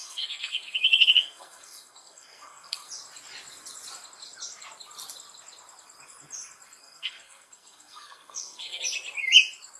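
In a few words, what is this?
animal calls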